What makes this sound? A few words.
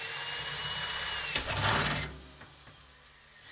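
oil drum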